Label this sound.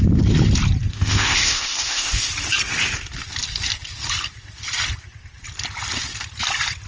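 water splashing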